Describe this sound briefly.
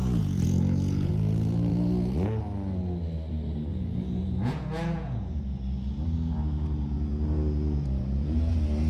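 Hyundai i20 Coupe WRC rally car's 1.6-litre turbocharged four-cylinder engine running while the car stands still, revved up and down again and again.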